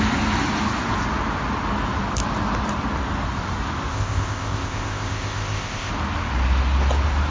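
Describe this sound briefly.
Steady road traffic noise, the rush of cars passing on a busy road.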